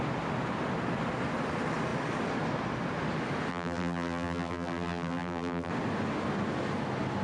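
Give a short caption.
Steady road traffic noise from a busy multi-lane road.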